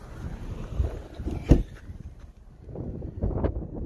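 A car door on a 2019 Honda Civic shutting with one sharp thump a little under two seconds in, over a low wind rumble on the phone microphone; a few softer bumps follow near the end.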